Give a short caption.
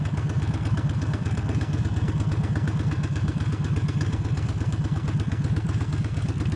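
Harley-Davidson Forty-Eight's air-cooled V-twin running through Vance & Hines exhaust pipes at a steady, unchanging note, with its pulsing beat.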